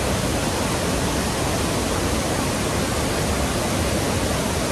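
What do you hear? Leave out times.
Waterfall cascading as white water over boulders: a loud, steady, unbroken rush of water.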